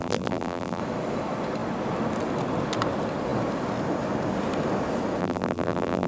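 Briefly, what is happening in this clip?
Steady engine and road noise heard inside a car cabin while driving slowly through a blizzard, with wind against the car and a few faint scattered ticks.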